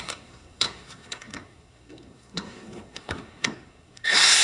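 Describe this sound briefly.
Clicks and rattles from handling the plastic junction box and its wiring.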